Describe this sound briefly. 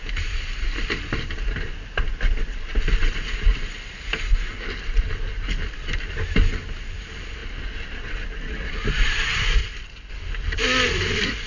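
Steady rush of whitewater from a rapid, with scattered knocks and low thumps from a plastic kayak being carried and set down over rocks.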